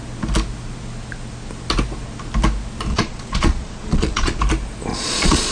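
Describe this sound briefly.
Typing on a computer keyboard: runs of keystrokes with pauses between them.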